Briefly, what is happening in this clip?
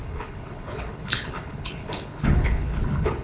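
A person eating vegetables and fish dip with the fingers, chewing and biting with scattered soft clicks and smacks at an irregular pace, and a few louder chewing spells.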